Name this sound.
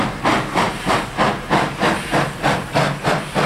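steam locomotive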